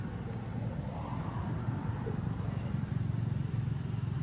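Steady low rumble of distant motor traffic, with a couple of brief high clicks about half a second in.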